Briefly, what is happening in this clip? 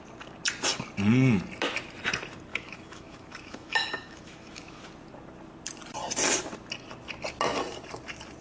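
Close-miked eating: mouthfuls of beef-rib soup with rice and vegetable soondae being chewed.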